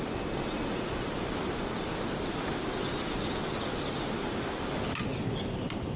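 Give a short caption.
Steady outdoor ambience.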